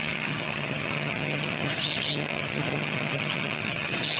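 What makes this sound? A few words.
songbird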